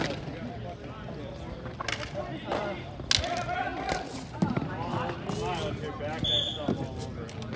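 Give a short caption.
Ball hockey in play: scattered sharp clacks of sticks hitting the ball and the ball striking the court and boards, over voices of players and spectators calling out.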